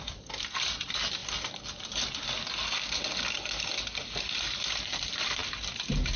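Aluminium foil crinkling and crackling steadily as it is folded by hand around a resin-soaked wood blank.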